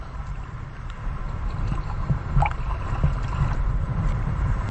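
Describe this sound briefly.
Shallow seawater sloshing and wind on a camera held at the waterline, a steady low rumble, with faint voices of people in the background.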